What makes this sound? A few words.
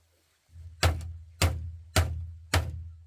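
hammer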